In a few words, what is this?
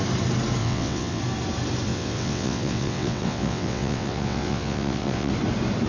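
freight train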